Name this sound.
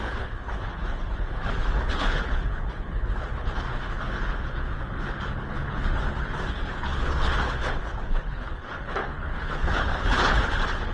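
vehicle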